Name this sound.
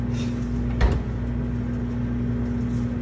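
kitchen cleanup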